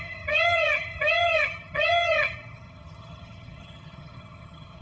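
Peacock (Indian peafowl) calling: a series of loud honking calls, each about half a second long and rising then falling in pitch. The tail of one call is followed by three more in quick succession, stopping about two and a half seconds in.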